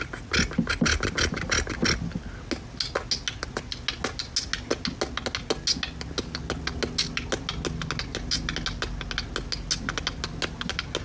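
A run of quick, sharp taps or clicks close to the microphone, coming unevenly at about three to five a second.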